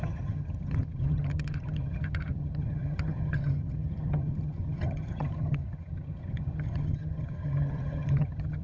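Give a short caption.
Wind buffeting and rolling rumble on a bike-mounted action camera as a cyclocross bike rides over grass and dirt.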